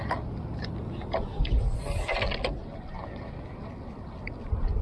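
Spinning reel and rod being worked to retrieve a topwater lure: irregular short mechanical clicks, a quick cluster of them about two seconds in, with a couple of low rumbles.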